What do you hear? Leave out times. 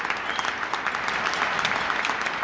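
A large audience applauding steadily, a dense patter of many hands clapping that goes on without a break.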